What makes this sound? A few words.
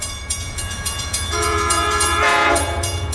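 train horn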